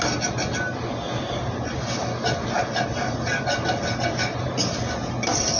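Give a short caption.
A metal fork scraping and clinking against a stainless steel skillet while stirring flour into chopped onions, browning it for a gravy. Irregular light taps and scrapes.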